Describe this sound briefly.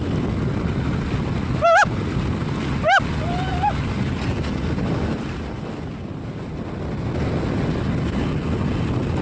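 Motorboat engine running steadily, with wind on the microphone and water washing past the hull.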